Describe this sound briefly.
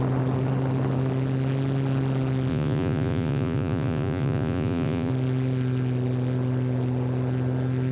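Multirotor drone's electric motors and propellers humming steadily.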